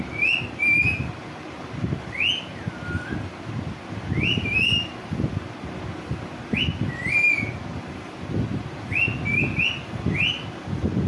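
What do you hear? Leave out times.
A green Indian parakeet calling.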